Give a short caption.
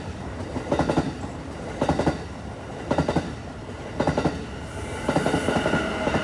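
Alstom Avelia Liberty high-speed trainset passing at speed.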